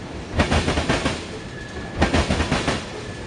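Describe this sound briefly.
Freight train of tank cars rolling past close by.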